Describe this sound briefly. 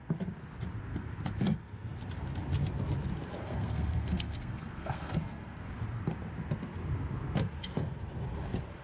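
Screwdriver and pliers clicking and scraping against the plastic fuel-line clips on a fuel pump module as they are prised out of their grooves, with many short sharp clicks throughout.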